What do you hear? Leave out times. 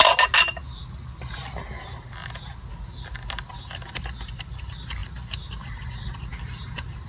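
Metal clinking from the carburetor's mounting nuts and wrench being handled.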